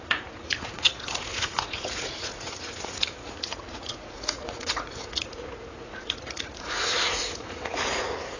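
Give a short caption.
Close-miked eating: irregular clusters of sharp, crisp bites and chewing.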